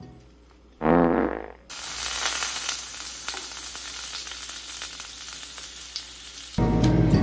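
A slice of bread frying in margarine in a hot frying pan, sizzling steadily from about one and a half seconds in until it cuts off near the end. A short loud buzz comes about half a second in, just before the sizzling starts.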